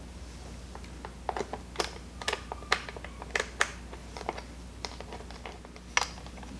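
Irregular light clicks and taps of a plastic string-trimmer cutting guard being handled and fitted onto the trimmer head, with a louder cluster of clicks near the end.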